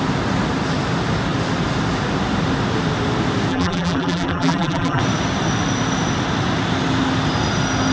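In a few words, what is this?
subway train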